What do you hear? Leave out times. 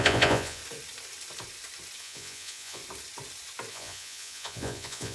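Pork mince sizzling steadily in a frying pan while a wooden spoon stirs the sauce through it, with many short scrapes and knocks against the pan.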